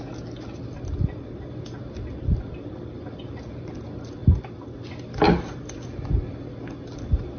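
Soft thumps and light rustling as a whole pineapple is handled and shifted on a wooden cutting board, about six knocks spread out, the loudest about five seconds in.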